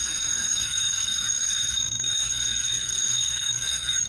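Spinning reel's drag slipping and buzzing steadily as line is pulled off against a lure snagged in weeds, cutting off suddenly near the end.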